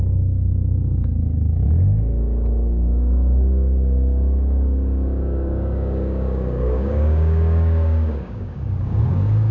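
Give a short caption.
The 2000 Hyundai Excel's twin-cam four-cylinder engine running as the car is driven slowly.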